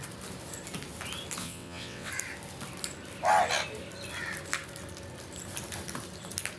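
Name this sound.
crow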